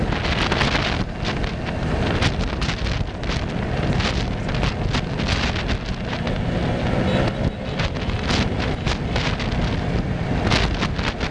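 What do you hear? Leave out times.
Wind buffeting the microphone: a loud, dense rumble with frequent gusts.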